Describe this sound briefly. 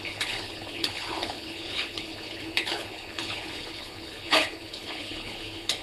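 Metal spatula stirring and scraping a simmering bottle gourd and fish-head curry in an aluminium pot, with scattered clinks and knocks against the pot.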